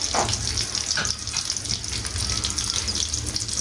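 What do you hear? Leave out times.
Bagda (tiger) prawns sizzling as they shallow-fry in soybean oil in a wok: a steady hiss with a few sharp crackles of spattering oil.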